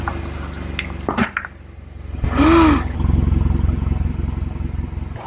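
Thin shells of Hatchimals CollEGGtibles toy eggs cracking under a car tire, a quick cluster of sharp cracks with the loudest about a second in, over the steady low hum of the car's idling engine. About two and a half seconds in comes a short voice sound that rises and falls in pitch.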